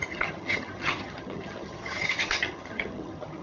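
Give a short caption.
A sheet of paper being folded and creased by hand into a paper aeroplane: faint scattered crisp crackles and short rustles, with quiet stretches in between.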